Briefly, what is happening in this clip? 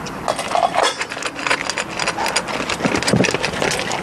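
Dog eating dry kibble from a stainless steel bowl: rapid crunching and kibble clattering against the metal.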